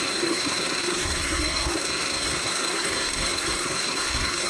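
Steady low mechanical hum, like a motor running, with a thin high steady whine above it and a few low rumbles about a second in and again near the end.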